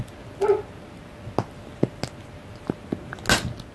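Scattered faint clicks of a plastic toy wrapper being bitten and worked open with the teeth, with one sharp snap about three and a half seconds in.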